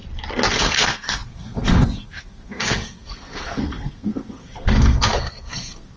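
Kitchen utensils being handled and set down on a stainless steel worktop: a string of light knocks and clatters, with one heavier thump about four and a half seconds in.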